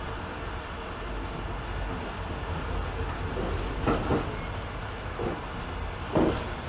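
Steady low rumble of a moving passenger train heard from inside the carriage: wheels running on the rails. A quick pair of knocks comes about three and a half seconds in, and a louder single knock comes near the end.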